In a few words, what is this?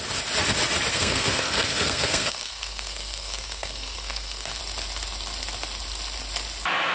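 frying food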